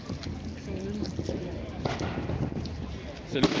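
A single sharp explosive bang about three and a half seconds in, over a background of crowd voices and wind.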